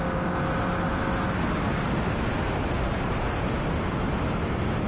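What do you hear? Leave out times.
Formula Vee race car's 1200cc Volkswagen air-cooled flat-four engine running hard, heard onboard under heavy wind noise.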